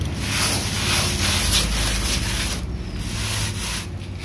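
Hand float rubbed back and forth over fresh cement plaster at a wall edge, a scraping swish with each stroke, as the plaster is smoothed. The strokes thin out after about three seconds.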